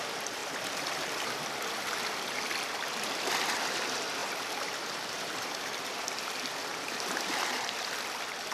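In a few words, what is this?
sea waves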